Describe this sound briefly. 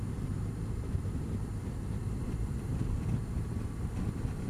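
Touring motorcycle riding at a steady road speed: a low, even engine and road rumble with wind noise on the microphone.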